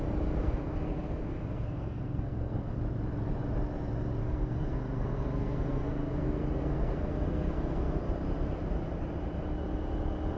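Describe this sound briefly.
Royal Enfield Interceptor 650's parallel-twin engine running at cruising speed from the rider's seat, over steady wind and road noise.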